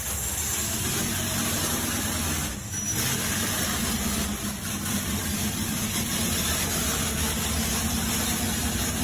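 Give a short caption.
Studebaker Hawk drag car's engine idling steadily.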